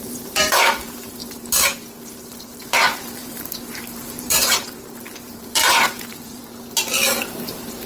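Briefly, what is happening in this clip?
Fish balls and kikiam frying in oil in a metal wok.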